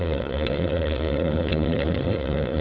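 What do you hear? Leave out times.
Steady wind and movement noise on a moving camera.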